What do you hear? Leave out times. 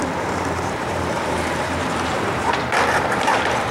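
Skateboard wheels rolling on asphalt.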